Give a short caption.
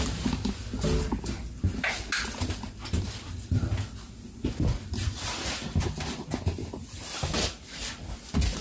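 Footsteps and scuffs on a debris-strewn floor inside a railway passenger car, an uneven run of knocks and bumps, some sharper and louder than others.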